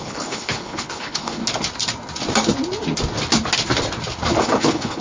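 Soft low cooing calls, with scattered light taps and clicks as cats move about on a cloth-covered table.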